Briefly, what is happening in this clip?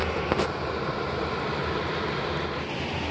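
Steady low rumble of outdoor background noise.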